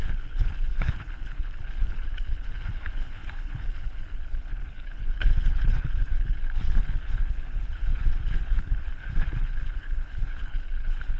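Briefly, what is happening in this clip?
Wind buffeting the microphone of a camera riding a mountain bike down a dirt singletrack, a continuous low rumble. Scattered knocks and rattles come from the bike jolting over bumps in the trail.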